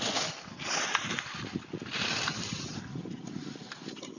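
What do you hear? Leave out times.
Voices of a crowd of people talking and calling out, swelling and fading, with wind on the microphone.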